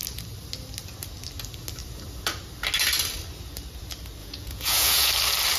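A steel spatula clicks and scrapes in a steel kadai of hot oil. About four and a half seconds in, a loud sizzle starts suddenly as ground onion-chilli-ginger-garlic masala paste goes into the hot oil, and it carries on frying steadily.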